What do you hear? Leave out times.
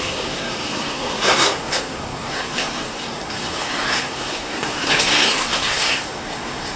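Handfuls of wet amaranth greens being squeezed, rubbed and lifted by hand in a stainless steel bowl while they are washed: irregular crunching and rustling of leaves in scattered short bursts.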